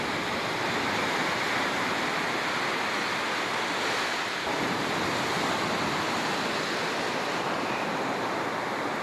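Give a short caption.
Gulf of Mexico surf breaking on a beach: a steady rush of waves.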